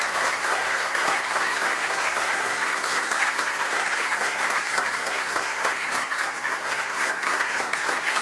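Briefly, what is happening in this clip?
Audience applause: a few scattered claps.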